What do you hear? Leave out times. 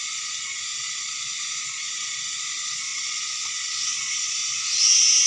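Outdoor animal chorus: a steady high-pitched drone, with three louder sustained calls that start and stop abruptly.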